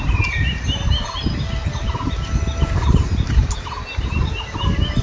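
Forest birds chirping in quick runs of short repeated notes, over an irregular low rustle and rumble as dry teak leaves are handled and pulled apart.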